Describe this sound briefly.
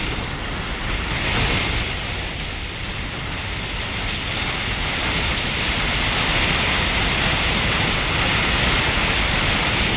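Wind rushing and buffeting over the camera microphone as it is held out the window of a car moving at road speed, with a steady rumble from the road underneath.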